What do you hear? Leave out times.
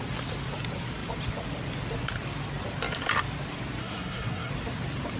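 Kitchen scissors snipping through a raw lobster tail's shell.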